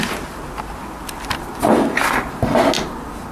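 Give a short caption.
Handling noise from pedals and small parts being moved about and set down on a wooden table: irregular knocks, clicks and short scrapes.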